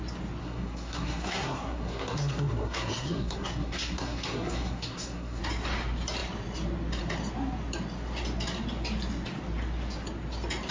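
Eating at a table: scattered light clicks and taps of chopsticks and spoons against bowls and plates, over a steady low hum.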